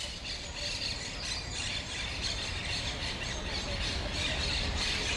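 Forest ambience fading in: birds chirping over a low background rumble, faint at first and growing slowly louder.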